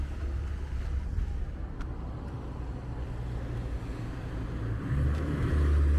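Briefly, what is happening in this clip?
A motor vehicle's engine running close by over a low rumble.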